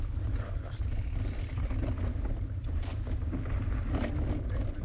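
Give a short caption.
Wind buffeting an action camera's microphone as a bicycle rolls along a dirt singletrack trail: a steady, loud low rumble mixed with tyre noise on the dirt and occasional small rattles from the bike.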